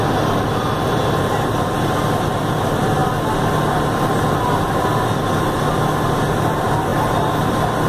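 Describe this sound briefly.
Cabin noise of a Neobus Mega Plus bus on a Mercedes-Benz OF-1519 BlueTec 5 chassis cruising at highway speed.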